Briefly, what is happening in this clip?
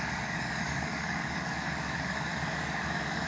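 Massey Ferguson tractor diesel engines running steadily under load, pulling a heavily loaded sugarcane trolley.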